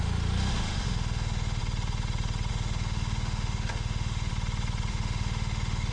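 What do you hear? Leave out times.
BMW R nineT's boxer-twin engine idling.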